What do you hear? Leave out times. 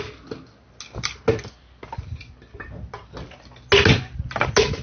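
Dry firewood branches being chopped with a hatchet and broken up.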